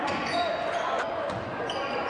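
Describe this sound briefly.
Basketball being dribbled and bounced on a hardwood gym court during live play, amid continuous chatter and calls from spectators and players.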